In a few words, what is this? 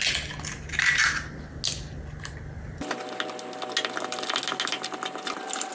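stirring batter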